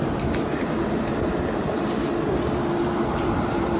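Lastochka electric train standing at the platform with its doors open, its onboard equipment giving a steady hum with a faint high whine above it.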